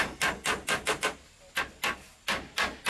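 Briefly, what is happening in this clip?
Claw hammer driving nails into wooden boards.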